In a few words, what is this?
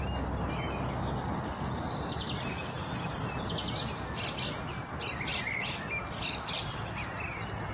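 bird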